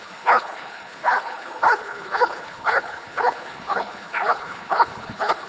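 Airedale Terrier barking at the helper in short, sharp barks, about two a second, while guarding him after releasing the bite sleeve.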